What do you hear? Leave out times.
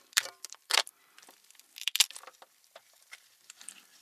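Shell of a cooked flower crab cracked and pulled apart by hand.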